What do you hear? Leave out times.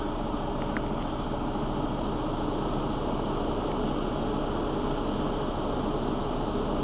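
Mercedes-Benz Citaro city bus idling at a stop, a steady diesel rumble with a faint steady tone.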